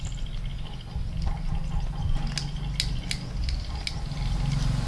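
Kitten crunching dry kibble from a plastic tub: a run of small, sharp crunches and clicks, thickest in the middle, over a low steady rumble.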